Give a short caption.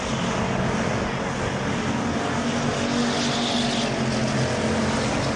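Several dirt-track stock cars racing, their engines running hard together.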